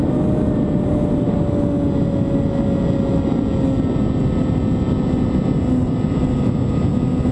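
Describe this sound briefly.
Motor and propeller of the camera-carrying aircraft running steadily in flight, a whine under heavy wind rush.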